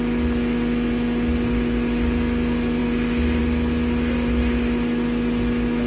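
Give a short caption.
A machine running with a steady electric hum at one constant pitch, over an even hiss.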